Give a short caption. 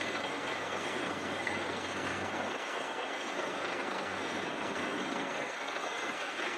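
Truck-mounted borewell drilling rig drilling with compressed air: a loud, steady rush as air and water blow the cuttings up and out of the hole, over the rig's running machinery, with a low engine hum that fades in and out.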